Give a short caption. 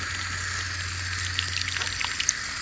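Water running from an outdoor well faucet, a thin stream splashing onto a hand and the leaf-covered ground below.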